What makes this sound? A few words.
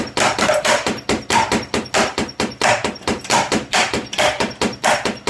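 practice pad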